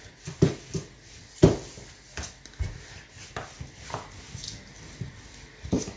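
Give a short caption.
Wooden rolling pin rolling out a ball of bread dough on a wooden table.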